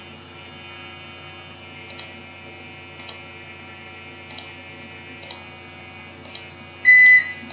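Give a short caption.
Computer mouse clicks, scattered one or two at a time.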